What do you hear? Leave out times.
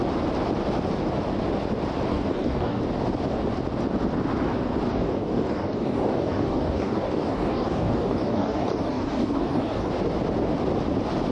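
Steady road and wind noise from a car on the move, an even hiss with no distinct engine note or other events.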